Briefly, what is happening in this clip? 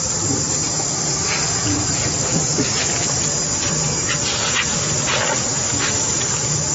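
Steady high-pitched insect chorus of crickets or cicadas, with occasional short clicks and rustles.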